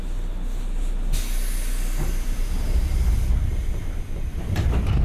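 Compressed air hissing aboard a stopped JR West 201-series electric train, starting suddenly about a second in and cutting off sharply near the end. Just before the hiss stops come heavy low thuds, the loudest moment, over the car's steady low hum.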